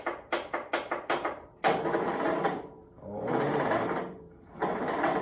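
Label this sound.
starter motor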